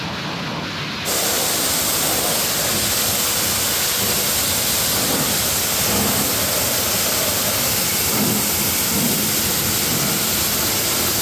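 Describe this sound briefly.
Cold-water pressure washer jet rinsing a touchless cleaner off a vehicle: a steady hiss and spatter of water on the bodywork and tyres.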